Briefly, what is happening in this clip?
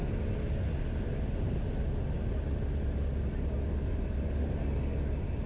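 Steady, loud drone of a high-wing light aircraft's engine and propeller in flight, heard from inside the cabin, with a deep, even hum.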